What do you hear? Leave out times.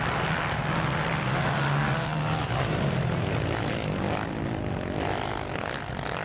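Racing quad (ATV) engines revving hard through deep sand, several at once, their pitch rising and falling with the throttle.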